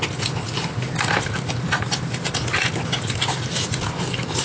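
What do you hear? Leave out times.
Sporadic small clicks, taps and rustles of people eating a meal at a table, over a faint steady hum.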